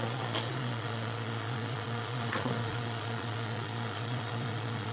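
Steady electrical mains hum from the bench test setup, with a faint tone pulsing on and off about twice a second. A single sharp click about two and a half seconds in.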